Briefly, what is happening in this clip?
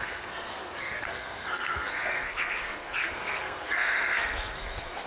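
Dawn birdsong from several birds.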